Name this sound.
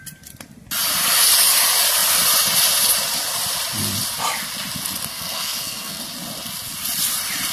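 sizzling griddle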